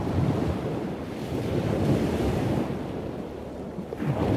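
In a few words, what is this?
water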